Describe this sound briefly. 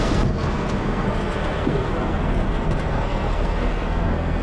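Four-wheel drive's front tyre pushing through a shallow muddy creek crossing, water splashing and churning around the wheel over the steady low rumble of the engine, with wind buffeting the microphone.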